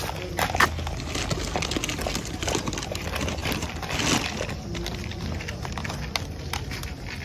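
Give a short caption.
Dogs eating dry kibble from plastic bowls: scattered small crunches and clicks.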